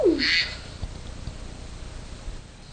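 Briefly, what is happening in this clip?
Girls' voices shrieking in three short, shrill bursts.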